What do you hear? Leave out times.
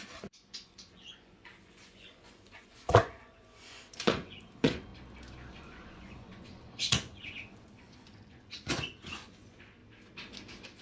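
Scattered knocks and clinks from cooking work, with a bird chirping now and then.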